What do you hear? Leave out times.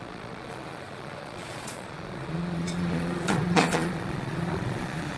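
Stainless steel wire being spot-welded on a resistance welding machine: repeated sharp clicks and metal clanks as the electrodes close on the wire, with a low buzzing hum at times.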